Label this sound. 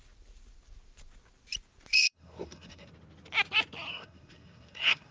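fox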